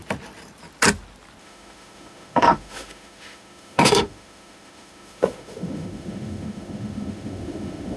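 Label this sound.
hand tool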